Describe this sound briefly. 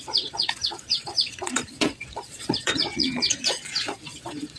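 Fish frying in hot oil in an aluminium kadai over a wood fire, stirred with a metal spatula.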